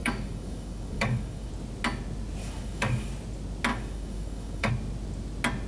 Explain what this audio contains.
Sound effects > Objects / House appliances
The sound of a longcase clock ticking recorded from inside the clock housing.
clock, grandfather, tick